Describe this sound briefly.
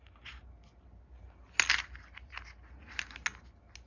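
Clay poker chips clicking against each other as a small stack is handled and turned in the hand: irregular light clacks.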